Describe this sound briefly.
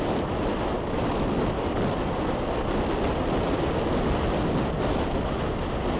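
Loud, steady rush of wind buffeting the microphone, mixed with tyre and road noise from a moving car.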